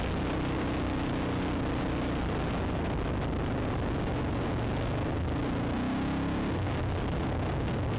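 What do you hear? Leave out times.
Z400 quad's engine revving up and down repeatedly while riding, loud and close, over a constant rumble of wind and tyre noise.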